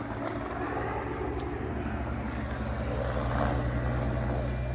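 Race convoy passing close by: a race motorcycle and team cars running, with the low drone of a helicopter overhead that grows louder partway through.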